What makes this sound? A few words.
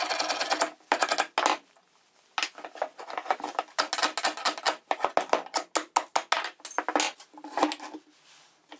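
workshop tools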